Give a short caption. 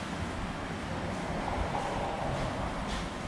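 Steady low background rumble.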